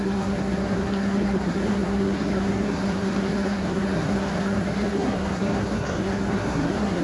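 KAI CC206 diesel-electric locomotive running as it moves slowly along the platform track: a loud, steady engine drone with an even hum that does not change.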